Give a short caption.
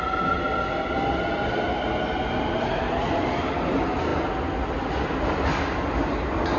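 Subway train pulling out of an underground station.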